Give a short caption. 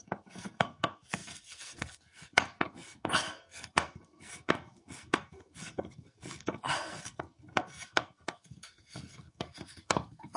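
A screw being tightened by hand while an exit sign's mounting board is fitted to the wall: irregular clicks, knocks and short scrapes of the screwdriver and the sign's parts.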